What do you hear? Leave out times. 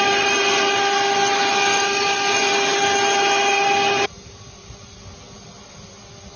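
CNC router spindle carving a wooden panel, a loud steady whine with several steady tones over the cutting noise.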